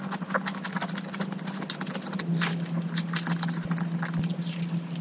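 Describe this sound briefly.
Close-miked eating sounds: chewing and crisp crunching of croffle and berries with thick Greek yogurt. A steady low hum runs underneath.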